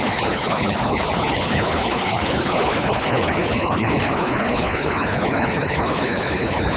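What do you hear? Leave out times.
Small stream rushing and splashing over rocks close to the microphone, a steady, even rush of water.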